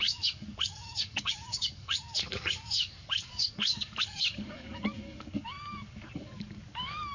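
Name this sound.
monkey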